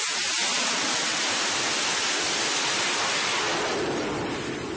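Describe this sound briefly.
Jet fighter engine noise from an F/A-18 Hornet-type carrier jet approaching the deck.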